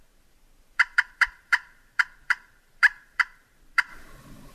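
Turkey call cutting: nine short, sharp turkey notes in quick, uneven succession, starting about a second in and stopping about four seconds in, as a hunter calls to strike up a gobbler.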